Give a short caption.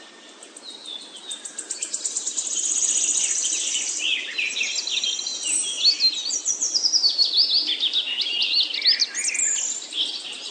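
Birdsong.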